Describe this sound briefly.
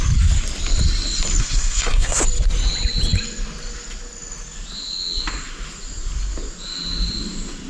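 Insects chirping.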